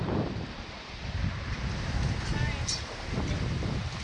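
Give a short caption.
Wind buffeting the microphone over surf breaking around concrete jetty pilings.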